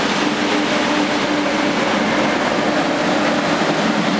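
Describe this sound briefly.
SJ X2000 electric tilting train moving slowly past along the platform.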